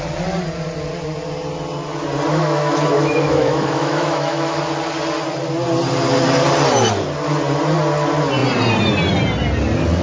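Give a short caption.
Quadcopter drone's motors and propellers humming at a steady pitch.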